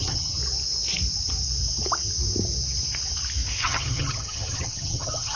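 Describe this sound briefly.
A monkey paddling and splashing through shallow muddy water, with small scattered splashes. A steady high insect buzz runs underneath, over a low rumble.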